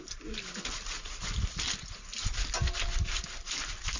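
A faint animal call about three seconds in, over low rumbling and scattered clicks and knocks.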